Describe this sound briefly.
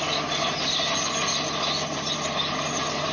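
Crawler bulldozer's diesel engine running, with its steel tracks clattering and squealing, getting louder as it goes.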